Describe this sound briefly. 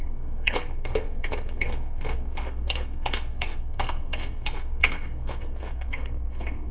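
Hand-twisted pepper grinder grinding pepper.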